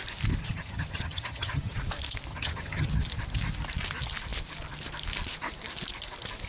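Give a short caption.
Running footfalls on a dirt trail with panting, and dry grass rustling as it brushes past.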